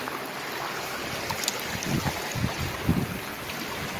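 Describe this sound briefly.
Steady rush of flowing creek water.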